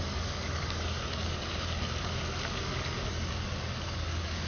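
Chopped vegetables and beef tenderloin tips sizzling in olive oil in a pot on a canister gas camp stove, over the stove's steady burner noise.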